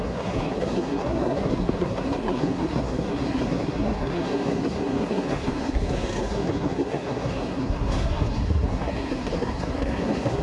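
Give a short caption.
Diesel freight locomotive's air horn sounding in blasts as it approaches, getting louder.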